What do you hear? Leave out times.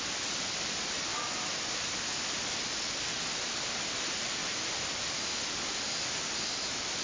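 Waterfall: water falling in many thin streams down a broad rock face and splashing below, a steady, even rush with a bright hiss that does not change.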